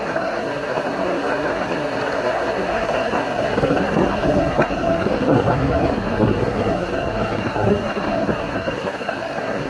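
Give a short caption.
Yamaha TMAX 560 scooter's parallel-twin engine running at a steady cruise, heard under wind rushing over the microphone.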